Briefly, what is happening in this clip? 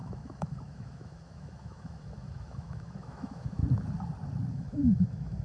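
Muffled underwater rumble and gurgling, recorded by a phone sealed in a waterproof pouch while swimming.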